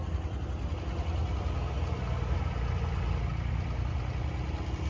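Diesel engine of a wooden abra water taxi running steadily, heard from on board the boat.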